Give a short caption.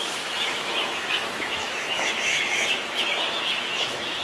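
A chorus of small birds chirping and twittering in the trees, a dense steady chatter throughout.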